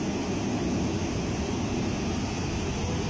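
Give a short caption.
Water blasting from a dam's outlet valves in wide cone-shaped jets of spray: a loud, steady rush with a deep rumble underneath.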